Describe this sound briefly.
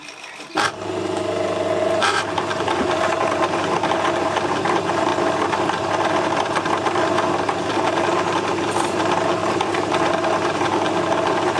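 A few sharp clicks of tool handling.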